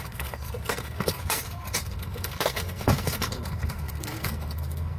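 Swords striking shields and plate armour in an armoured sword-and-shield bout: a quick string of sharp clanks and knocks, the loudest about three seconds in, thinning out towards the end.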